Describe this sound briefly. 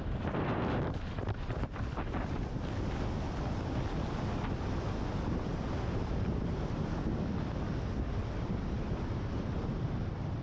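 Wind buffeting the microphone of a camera carried by a fast-moving skier, a steady loud rush. Skis scrape and chatter on the snow.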